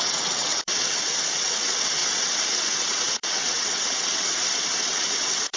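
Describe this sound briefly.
A small waterfall cascading over rocks into a pool: a steady rush of falling water. The sound cuts out briefly several times.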